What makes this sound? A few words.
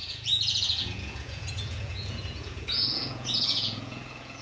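canary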